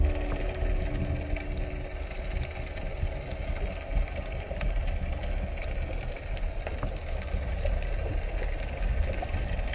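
Underwater ambience picked up by a submerged camera: a steady low rumble with scattered faint clicks, and a single thump just after the start.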